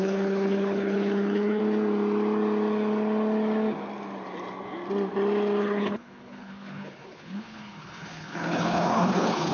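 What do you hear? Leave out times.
Rally car engines revving hard on a gravel stage, climbing in pitch and dropping at gear changes as successive cars accelerate past and away.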